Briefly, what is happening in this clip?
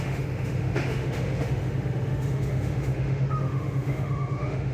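Steady low droning hum and rumble inside a moving aerial tramway cabin.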